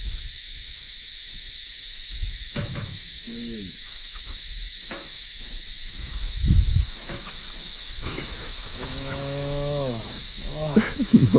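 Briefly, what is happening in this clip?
A steady high-pitched insect chorus.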